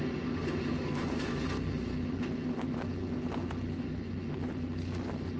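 A steady engine drone with a constant low hum, broken by scattered sharp clicks at irregular intervals.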